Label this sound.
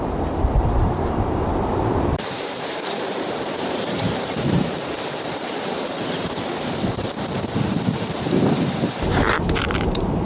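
water spray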